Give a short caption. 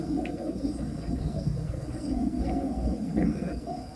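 Crickets chirping in a steady, fast, even pulse.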